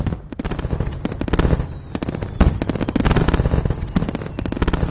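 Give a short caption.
Fireworks barrage: many shells bursting and crackling in rapid, dense succession.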